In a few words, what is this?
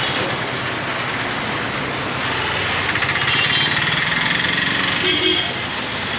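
bus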